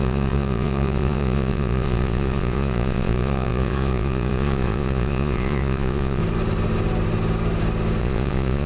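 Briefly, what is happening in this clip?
Heavy diesel engine of road paving machinery running steadily at constant speed: an even, unchanging hum made of several low steady tones.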